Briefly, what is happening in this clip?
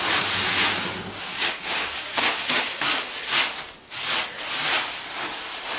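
Small white foam beads filling a bathtub rustling and hissing as a cat pushes and burrows through them, in surges with brief lulls.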